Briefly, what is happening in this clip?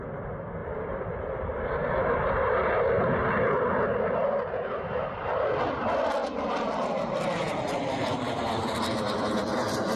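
Fighter jet climbing out after takeoff, its jet engine noise growing steadily louder as it comes closer.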